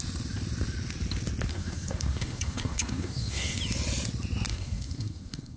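Snails cooking in their shells on a wire grill over a fire, sizzling with scattered sharp crackles and pops over a steady low rumble. A brief high chirp comes about halfway through, and the sound fades out at the very end.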